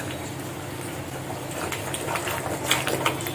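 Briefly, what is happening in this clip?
Thin lentil-and-rice khichuri simmering in a pan while a wooden dal ghutni is twirled through it, giving a wet churning and bubbling sound.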